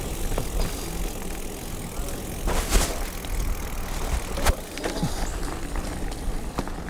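Mountain bike riding over a dirt singletrack trail, heard close up from the handlebars: a steady deep rumble and rattle of tyres and frame over the rough ground. A short burst of noise about three seconds in and a sharp knock just before five seconds.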